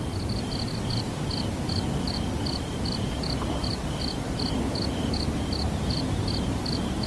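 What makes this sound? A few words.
cricket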